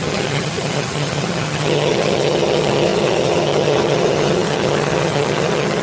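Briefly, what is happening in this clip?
Sea surf breaking on a sand beach.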